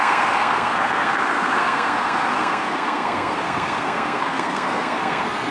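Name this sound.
jet airliner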